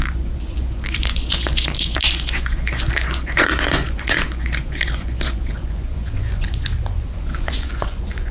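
A cat crunching and chewing crisp dried smelt: irregular crisp crunches, with the loudest burst of crunching about three and a half seconds in.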